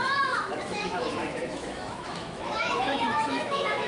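Many people talking at once in a large, busy hall, with children's voices among them; a high voice rises and falls in a short call near the start.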